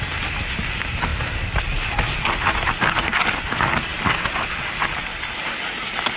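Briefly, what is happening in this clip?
Mountain bike rolling fast down dirt singletrack: knobby tyres on dirt and loose stones, with frequent clicks and knocks from the bike rattling over the bumps, over a low rumble of wind on the camera microphone.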